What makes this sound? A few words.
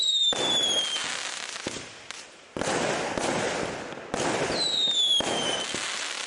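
firework cake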